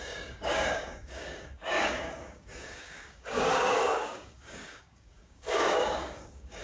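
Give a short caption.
A person breathing hard through a set of dumbbell clean and presses.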